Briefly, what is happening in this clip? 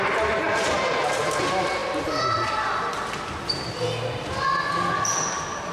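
Basketball bouncing on a wooden indoor court during live play, with echo from a large sports hall, amid voices on and around the court.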